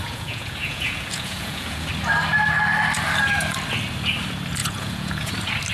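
A rooster crowing once, about two seconds in: a single held call lasting about a second and a half.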